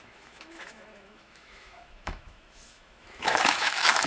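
Plastic wrapper of a 2019 Bowman Jumbo baseball-card pack crinkling loudly as it is picked up and handled, starting a little over three seconds in after a quiet stretch with a single click.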